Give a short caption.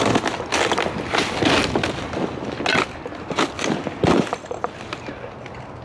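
Footsteps crunching and rustling at an irregular pace.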